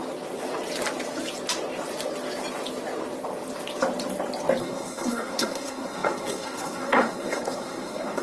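Hands squishing a thick yogurt-and-spice marinade into chicken pieces in a ceramic bowl: soft wet squelching with a few sharper clicks, the loudest about seven seconds in.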